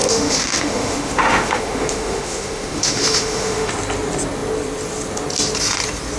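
Paper pages of a comic book turned by hand, a short swish and rustle with each turn, one every second or two, over a faint steady hum.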